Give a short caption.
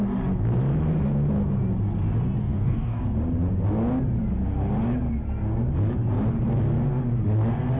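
Engines of several battered demolition-derby cars revving up and down over and over, overlapping and loud, with a few short knocks.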